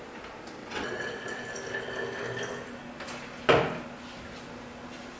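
Water poured from a plastic bottle into a plastic dispenser bottle, running for about two seconds with a clear ringing pitch, then a single sharp knock about three and a half seconds in, the loudest sound.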